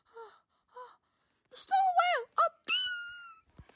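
A child's voice making wordless character cries: short, faint high calls at first, then louder wails from about halfway through, ending in one long high cry that slowly falls.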